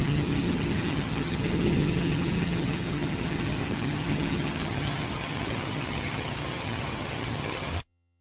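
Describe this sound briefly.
Heavy rain pouring onto trees, leaves and ground as a steady hiss.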